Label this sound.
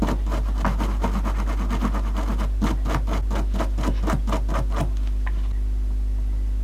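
brush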